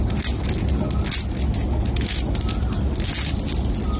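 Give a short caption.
Lead sinkers on the skirt of a nylon cast net clinking and jingling against each other as the net is gathered up by hand, along with rustling of the mesh.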